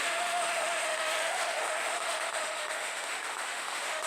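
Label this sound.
applause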